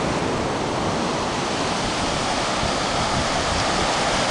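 Ocean surf breaking on the beach: a steady rushing wash of noise, with some wind rumbling on the microphone.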